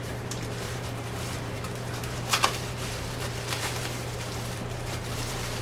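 Clear plastic bag crinkling and rustling as it is handled and opened, in short irregular crackles with a louder crackle about two and a half seconds in.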